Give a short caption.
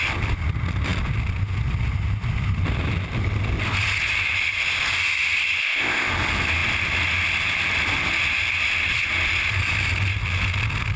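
Freefall wind rushing over a helmet-mounted action camera, a loud, steady roar that swells and eases a little.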